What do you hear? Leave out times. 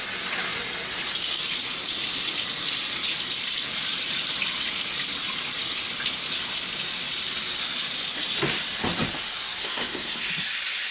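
Pre-cooked sausage patties frying in a small pan of hot butter and oil. The first stretch is quieter, with light clicks and a couple of low knocks.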